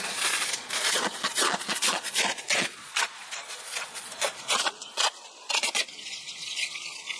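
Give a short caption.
Dry refractory concrete and clay soil hissing as they pour from a bag into a plastic wheelbarrow.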